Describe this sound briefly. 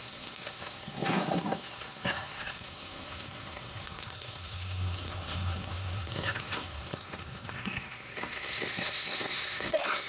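Sliced onions and green chillies sizzling in hot oil in an iron kadai, with a steady hiss and scattered clicks. A spatula scrapes and stirs them against the iron.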